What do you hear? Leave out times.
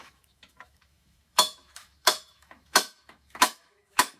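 Steady hammering.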